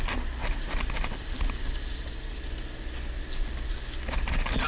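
Low steady rumble of the fishing boat's engine running, with scattered knocks and clicks and a louder burst of knocks near the end.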